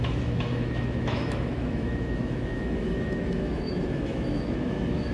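Reproduced running sound of an EF10 electric locomotive, played at the preserved engine so it seems ready to move. It is a steady low hum with a held whine, with a few sharp clicks in the first second and a half.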